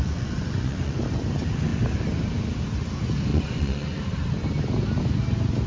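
Loud, steady low rumble of wind buffeting a handheld microphone outdoors.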